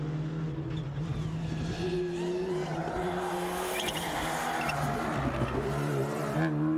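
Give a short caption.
Skoda Fabia RS Rally2's 1.6-litre turbocharged four-cylinder engine running hard at high revs on track, its pitch dropping and climbing again at a few points.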